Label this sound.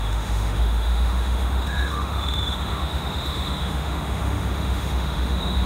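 insects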